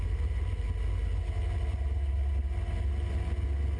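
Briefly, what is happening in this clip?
Black Hawk helicopter's rotor and twin turbine engines running loudly and steadily, with a heavy low beat from the rotor.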